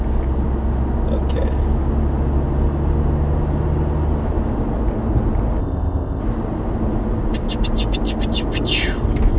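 Car driving on a paved road, heard from inside the cabin as a steady low engine and road-noise rumble. The low hum in it shifts about halfway through. Near the end comes a quick run of sharp clicks, about seven a second, followed by a short falling sound.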